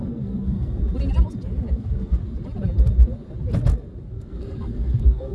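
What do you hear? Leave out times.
Road noise inside a moving car's cabin: a continuous low rumble of engine and tyres.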